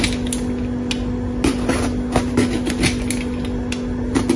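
Vegetable peeler scraping strips of skin off a raw eggplant: irregular short scrapes, a few louder ones near the end, over a faint steady hum.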